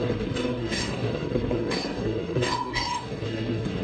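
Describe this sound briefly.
Freight cars rolling past on jointed track: a steady rumble of wheels on rail.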